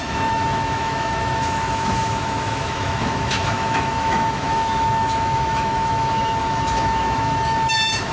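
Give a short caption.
Heidelberg Eurobind 600 perfect binder running through its binding cycle: a steady mechanical hum with a high, even whine.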